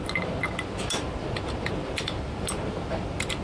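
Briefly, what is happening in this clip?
Tweezers clicking against a glass beaker while lifting a small circuit board out of liquid. Faint, scattered light clicks, a few sharper ones among them.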